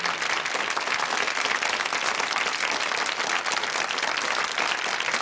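Studio audience applauding: many people clapping together in a steady, dense patter.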